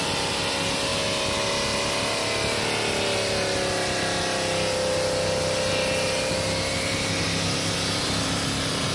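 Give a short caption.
Dodge muscle car doing a burnout: the engine is held high and steady while the rear tyres spin.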